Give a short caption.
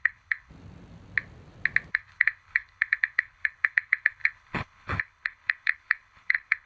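Smartphone touchscreen keyboard click sounds as messages are typed.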